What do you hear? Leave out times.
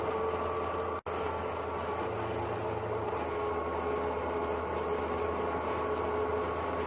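Motorcycle engine running steadily at highway cruising speed, heard from the bike itself.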